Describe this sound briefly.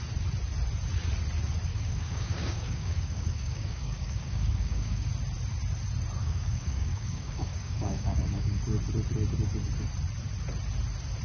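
Steady, unbroken high-pitched drone of insects, over a low rumble.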